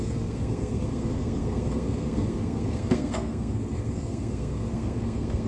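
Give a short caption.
Heavy-duty 45" x 65" platen die cutting and creasing machine with air clutch and brake running steadily.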